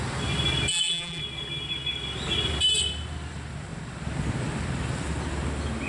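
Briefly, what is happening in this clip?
Roadside traffic passing.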